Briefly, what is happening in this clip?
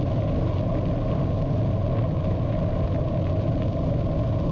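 Steady loud rumble of a bicycle ride: wind on the microphone and tyres rolling, with a few faint clicks here and there.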